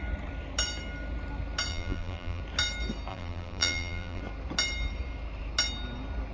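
Railway level-crossing warning bell striking six times, about once a second, each strike ringing briefly, then stopping, over a steady low rumble. The bell warns that a train is approaching and the crossing is closing.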